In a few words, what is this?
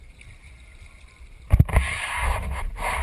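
water splash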